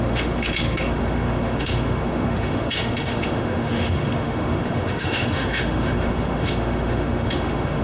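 Small metal Stirling engine kit parts clicking and clinking against a black metal base as they are handled and fitted by hand, in scattered sharp taps, some in quick clusters, over a low steady hum.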